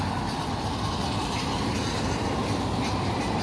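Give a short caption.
Steady outdoor road-traffic noise: cars running along a nearby multi-lane road, with a faint low engine hum coming and going.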